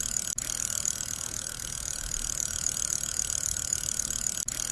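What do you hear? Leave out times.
Steady whirring of a spinning fidget spinner's bearing.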